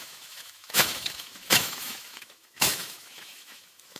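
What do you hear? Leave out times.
A machete slashing through grass, ferns and brushy undergrowth.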